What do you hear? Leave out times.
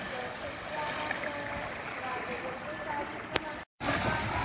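Wind and sea noise on a small open fishing boat, a steady rumbling hiss.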